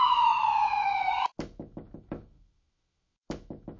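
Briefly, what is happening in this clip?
Emergency-vehicle wail siren.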